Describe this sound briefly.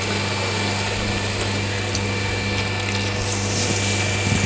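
Dogs eating rice from plastic bowls.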